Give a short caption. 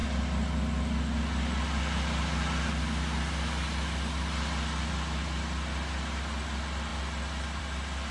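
Large Broder Oetken gong played with a big soft mallet, giving a deep, sustained hum.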